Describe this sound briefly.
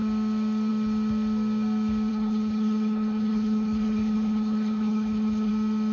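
Parkside PHLGA 20 Li-A1 cordless heat gun running at its maximum 550 °C setting: a steady, even hum from its fan motor.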